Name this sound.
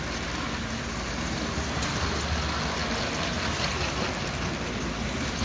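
room ambience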